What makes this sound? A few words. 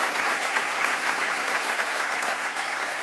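audience applause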